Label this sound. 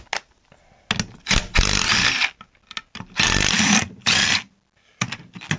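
ratchet wrench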